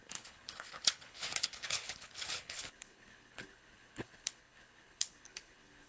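A sheet of lined paper rustling and crinkling as it is handled close to the microphone, a quick run of small snips and crackles for about three seconds. After that, a few separate sharp clicks.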